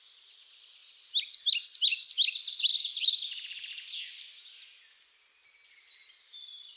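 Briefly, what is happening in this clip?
A songbird singing.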